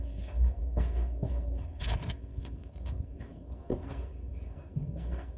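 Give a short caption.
A scatter of short knocks, clicks and rustles from objects being handled close to the camera.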